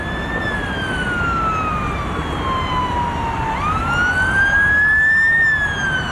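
Emergency vehicle siren wailing, its pitch rising and then slowly falling, with the cycle restarting sharply about three and a half seconds in, over a steady rumble of highway traffic.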